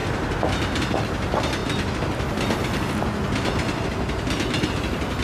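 Steady low outdoor background noise with scattered faint clicks and creaks.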